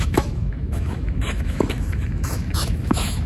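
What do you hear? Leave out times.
Tennis rally.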